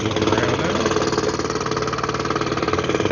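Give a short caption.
Scroll saw running steadily, its fine 2/0 Flying Dutchman puzzle blade cutting through 7 mm five-ply Finland birch plywood.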